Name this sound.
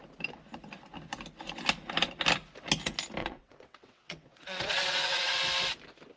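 impact driver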